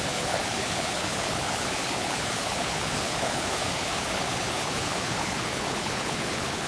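Shiraito Falls, a wide curved curtain of many thin streams pouring into a shallow pool, making a steady, even rush of falling water. The flow is fuller than usual after two days of rain.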